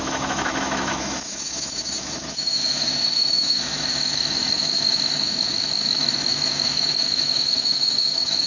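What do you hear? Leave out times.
Chinese mini lathe running while a large-diameter HSS twist drill cuts into a hardened steel bar.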